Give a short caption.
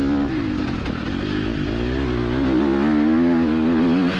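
Motocross dirt bike engine being ridden hard, its pitch climbing and falling again and again as the rider opens and closes the throttle.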